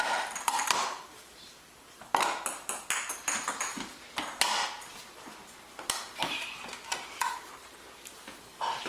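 Plastic toy golf club and plastic ball knocking on a hardwood floor: irregular sharp clacks and taps, a few with a short high ring about two to three seconds in.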